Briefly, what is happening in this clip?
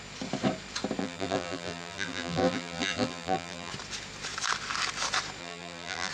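Handling noise from the metal parts of a low-temperature Stirling engine kit and its foam packing: scattered light clicks, taps and short scrapes as the base plate is lifted off the foam and turned over in the hands.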